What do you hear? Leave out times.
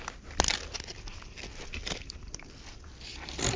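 Handling noise as a mesh fishing net and a rod are moved about on wooden boards: crackly rustling and scattered clicks.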